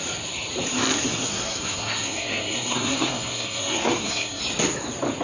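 Scattered light clicks and knocks of eggs being handled and wiped by hand, over a steady high-pitched insect chirring.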